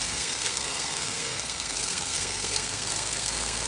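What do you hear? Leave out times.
Tomato paste sizzling in hot oil in a Dutch oven.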